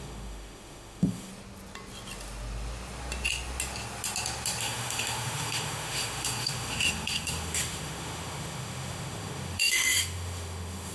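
Kitchen utensils clinking and knocking against an aluminium cake pan and mixing bowl as cake batter is scraped into the pan. There is a run of small light clicks, then a louder clatter about nine and a half seconds in.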